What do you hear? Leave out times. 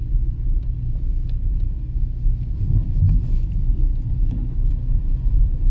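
A car driving along a rough village street, heard from inside the cabin.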